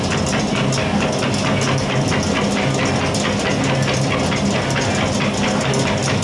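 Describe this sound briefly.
Treadmill running with a medium-sized dog trotting on the belt.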